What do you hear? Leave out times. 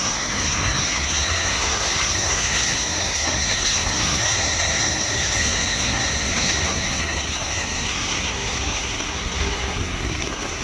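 Steady rain on a flooded street while vehicles drive through the standing water, spraying it aside.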